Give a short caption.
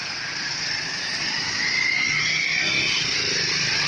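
Roadside street ambience.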